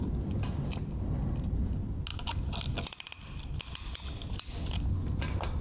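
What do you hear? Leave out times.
Small metallic clicks and taps from hand tools on a band-type piston ring compressor being tightened around a piston.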